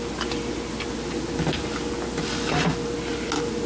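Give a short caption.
Scattered light clicks and taps of hands and a knife handling a mayonnaise-covered sandwich on a plate, a few louder knocks among them, over a steady hum.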